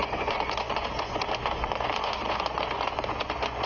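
Dense fireworks barrage: continuous crackling from many small bursts at once, over a low rumble.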